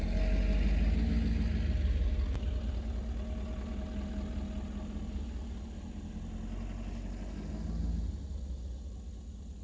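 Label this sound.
diesel truck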